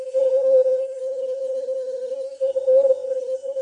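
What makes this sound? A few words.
chime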